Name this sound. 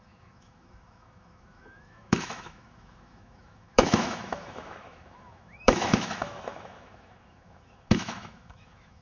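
firework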